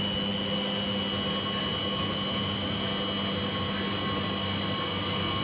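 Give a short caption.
Small wood pellet mill running steadily under load as it presses sawdust into pellets.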